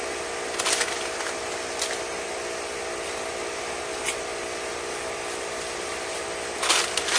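Snack-chip bag crinkling as a hand rummages in it: a short rustle about a second in, a few faint crackles after, then steady crinkling through the last two seconds.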